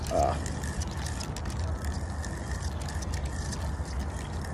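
Spinning reel being cranked to retrieve line, its gears giving a steady run of light clicks.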